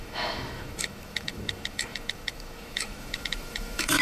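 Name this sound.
phone typing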